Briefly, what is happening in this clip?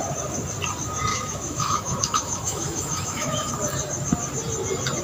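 Crickets chirping faintly at night, a steady high pulsing trill over otherwise near silence.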